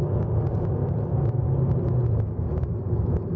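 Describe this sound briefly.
Nissan Sentra heard from inside the cabin while lapping a race track: steady engine and road rumble with scattered light clicks.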